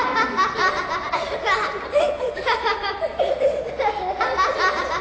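Children laughing and giggling in quick, repeated bursts, as if playing in the water.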